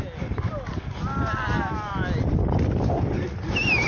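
Wind rushing over a camera microphone during a tandem parachute descent and landing, with a drawn-out call from a voice in the middle.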